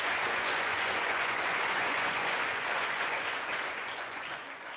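Audience applauding at the end of a talk: a dense, steady patter of many hands clapping that fades away over the last couple of seconds.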